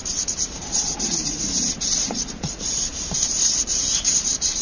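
Dry-erase marker writing on a glossy plastic sheet: faint rubbing strokes of the felt tip as letters are drawn, one short stroke after another.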